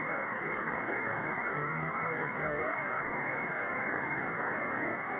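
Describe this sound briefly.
Single-sideband receiver audio from an SDRplay RSPduo tuned to 1.930 MHz on the 160-metre amateur band: steady, loud band noise hiss cut off sharply at the top and bottom by the receiver's filter, with a weak ham operator's voice faintly buried in it.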